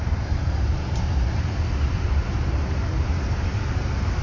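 Steady low outdoor rumble of road traffic and wind, with no distinct events.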